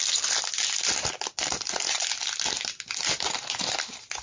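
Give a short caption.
Foil wrapper of a Magic.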